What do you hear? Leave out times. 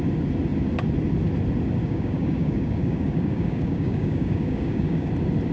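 Airbus A320 cabin noise during the descent to landing: a steady, loud low roar of the jet engines and the air rushing past the fuselage, with a faint constant high hum above it.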